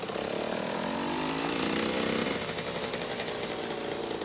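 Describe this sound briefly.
Dirt bike engine running and revving, its pitch rising and falling again and again as the bike rides off.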